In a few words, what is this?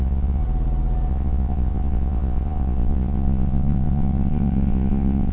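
music drone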